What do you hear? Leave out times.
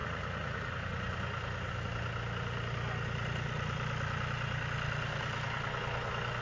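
John Deere 5055D tractor's three-cylinder diesel engine running steadily at low speed as the tractor drives slowly.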